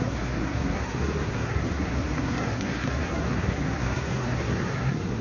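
Steady rushing of river water spilling over a small weir, a dense, even noise that thins slightly about four and a half seconds in.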